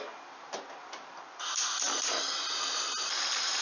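Gas stove burner being lit: about halfway through a hiss of gas starts, with three quick clicks of the igniter, and the steady hiss carries on. Near the end the pot of water is at a rolling boil.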